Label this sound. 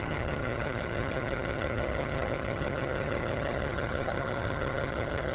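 tractor engine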